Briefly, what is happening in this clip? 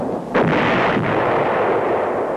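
Towed field howitzers firing.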